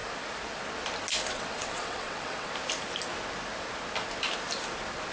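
Peach-faced lovebird moving about on a plastic cage tray: a scatter of short, sharp high clicks and scratches over a steady hiss, the sharpest about one and a half seconds in.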